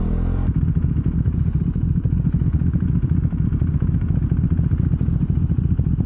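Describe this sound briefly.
Motorcycle engine running under way, heard from the rider's helmet over a steady low rumble.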